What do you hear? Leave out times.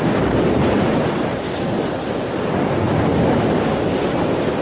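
Ocean surf.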